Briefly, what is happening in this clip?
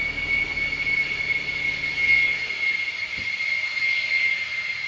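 F-111's TF30 turbofan engines whining steadily as the jet rolls down the runway, the high whine sinking slightly in pitch.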